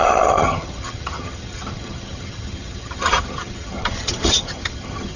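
Felt-tip marker scratching on a hard plastic model kit part as marks are drawn, with a few light clicks and rubs of the part being handled. A brief louder sound sits at the very start.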